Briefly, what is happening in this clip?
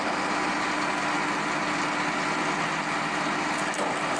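Wittke Express manual side-load garbage truck's diesel engine idling steadily while recycling bins are tipped into its side hopper.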